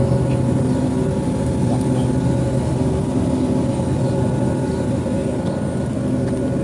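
Steady hum of rooftop air-conditioning equipment running: an even low rumble with several steady tones and no change in speed.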